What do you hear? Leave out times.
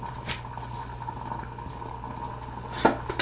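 Tarot cards being handled and laid down on a cloth-covered table: a few faint short taps and clicks.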